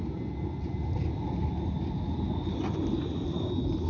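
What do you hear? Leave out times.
Low-floor RET trams, Alstom Citadis, running past on street track.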